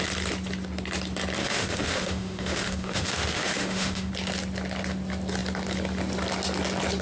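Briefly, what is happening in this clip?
Plastic packaging crinkling and rustling irregularly as a poly mailer bag and small clear plastic bags are handled and opened, over a steady low hum.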